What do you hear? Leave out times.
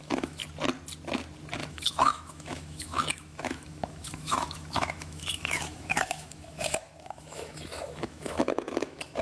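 Hard ice frozen with pomegranate seeds being bitten and chewed.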